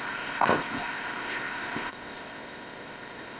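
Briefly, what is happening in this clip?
Shallow rocky stream flowing steadily over stones.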